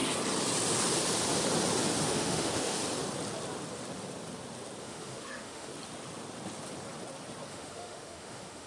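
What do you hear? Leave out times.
Ocean surf breaking on a sandy beach.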